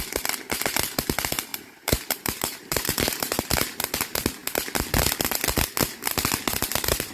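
Fireworks going off in a rapid, irregular string of sharp cracks and bangs, several a second, with a brief lull about one and a half seconds in.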